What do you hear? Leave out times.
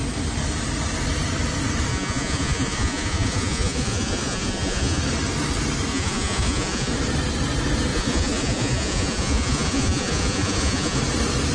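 Loud steady roar of engine and rushing-air noise inside a Boeing 737 airliner cabin, depressurized after an in-flight engine explosion.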